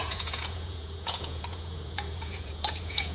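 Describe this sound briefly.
Metal spoon clinking and scraping against a glass jam jar while scooping out orange jam: scattered light clinks.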